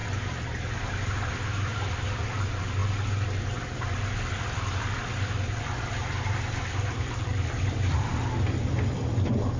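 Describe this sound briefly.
Tap water running steadily into a bathtub, an even rushing sound.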